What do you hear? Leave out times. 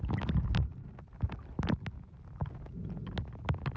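Underwater sound taken through a camera held below the surface.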